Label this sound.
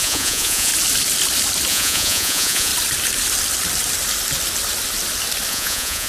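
sea waves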